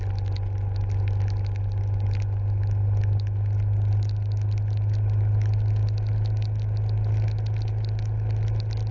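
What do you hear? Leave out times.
Yamaha SR400's air-cooled single-cylinder engine running at a steady cruise, with a constant crackle of raindrops hitting the camera housing and spray hiss from the wet road.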